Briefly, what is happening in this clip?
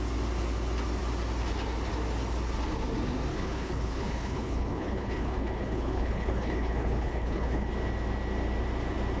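Wood-Mizer sawmill and Baker edger running together: a loud, steady machinery din with a strong low hum.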